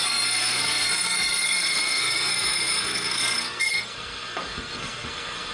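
Key-cutting machine's cutter motor running steadily with a high whine, cutting off about four seconds in. A few light knocks follow.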